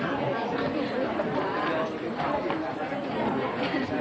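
Many voices chattering at once in a large room, a crowd of people talking among themselves with no single voice standing out.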